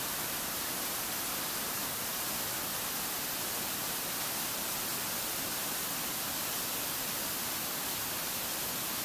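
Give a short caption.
Waterfall rapids tumbling over rocks: a steady, unbroken rushing of water.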